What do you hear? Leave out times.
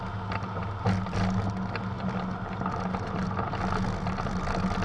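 Wind rushing over a hang glider in gliding flight, with a steady low hum and a few light rattles from the glider.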